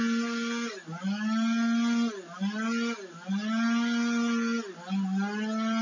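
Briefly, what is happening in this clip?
Two-stroke chainsaw running at high revs as it cuts into the trunk of a dead agarwood tree.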